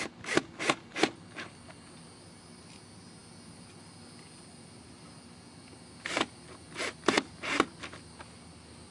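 Cordless drill-driver pulsed in short bursts, driving screws into a trim tab mounting plate on a boat's transom until they sit snug. There are about four quick bursts, a pause of several seconds, then another four.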